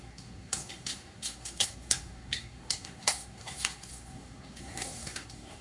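Plastic cable tie being worked through a stick-on cable tie mount and pulled snug around a grapevine branch: faint, irregular ratcheting clicks, about two or three a second.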